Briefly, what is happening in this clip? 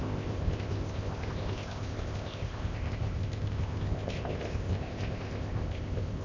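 Wind buffeting the microphone with a steady low rumble, over sea water washing and lapping against shoreline rocks.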